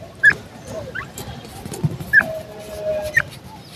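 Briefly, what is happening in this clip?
Grey francolins in sand.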